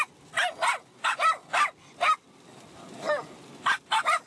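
Small dogs, a Bichon Frise among them, barking at each other in rapid high-pitched yaps: about a dozen short barks, with a pause of about a second midway.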